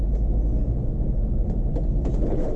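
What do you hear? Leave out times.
Solaris Urbino 18 articulated city bus on the move, heard from inside: a loud steady low rumble with light rattles and clicks all through.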